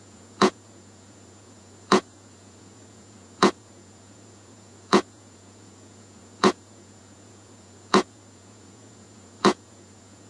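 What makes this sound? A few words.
metronome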